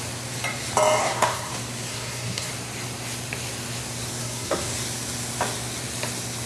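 Freshly added raw pork shoulder sizzling in hot oil and lemongrass paste in a stainless steel skillet, stirred with a wooden spoon that taps and scrapes against the pan. There is a louder clatter about a second in.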